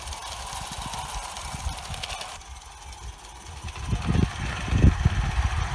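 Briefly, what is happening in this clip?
Bassett-Lowke Enterprise live-steam 0 gauge locomotive running with a short train of Hornby tinplate goods wagons on garden track.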